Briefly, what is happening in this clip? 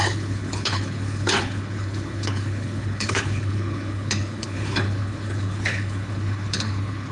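A spoon stirring a pot of spinach and chicken stew, with irregular clinks and scrapes against the pot as coconut powder is mixed in. A steady low hum runs underneath.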